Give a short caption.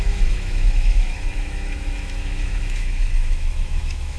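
Small fishing boat's engine running steadily under a heavy low rumble, with a tone that drifts slowly up and down.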